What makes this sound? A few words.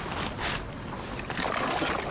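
kayak paddle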